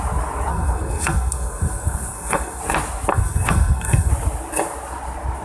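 A kitchen knife chopping through a small red onion on a banana leaf laid over a table, making six sharp knocks spread unevenly over a few seconds.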